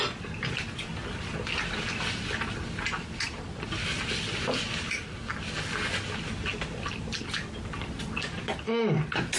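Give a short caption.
Mukbang eating sounds.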